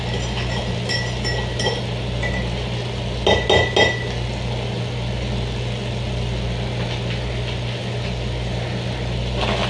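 A spoon stirring coffee in a mug with light clinks, then three sharp clinks in quick succession about three seconds in, like the spoon tapped on the rim. A steady low hum runs underneath.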